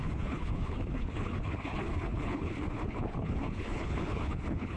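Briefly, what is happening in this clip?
Wind buffeting the microphone at the open window of a moving passenger train, over the steady running noise of the train on the rails.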